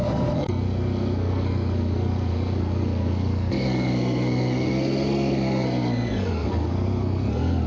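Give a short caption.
Triumph Tiger 800's three-cylinder engine running under way, heard from the bike. After a steady stretch its note falls and rises in pitch several times as the motorcycle slows and pulls away again through low-speed turns.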